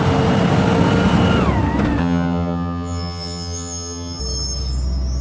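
Garbage truck's diesel engine running as it drives by, its tone dropping in pitch about one and a half seconds in. A high brake squeal joins from about two and a half to four and a half seconds in.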